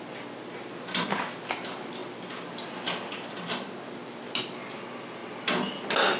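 Irregular clicks and knocks of hands and tools working on a boiler's circulating pump and its wiring, about seven in all, the loudest near the end.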